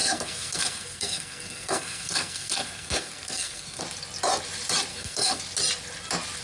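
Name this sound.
spatula stirring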